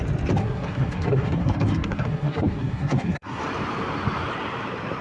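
Car cabin road noise while driving on a wet road in light rain: a steady low rumble broken by a few short knocks. About three and a half seconds in it cuts off abruptly and gives way to a quieter, even hiss with a faint steady hum.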